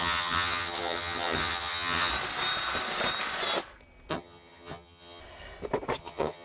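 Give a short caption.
Electric drill running steadily as it mixes freshly wetted groundbait.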